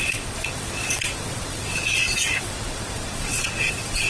Sound effects > Objects / House appliances
COMRadio-Blue Snowball Microphone Hand Turbine, Antenna, Extend, Retract Nicholas Judy TDC
A hand turbine radio antenna extending and retracting.